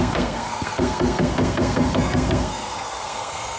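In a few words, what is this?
knocking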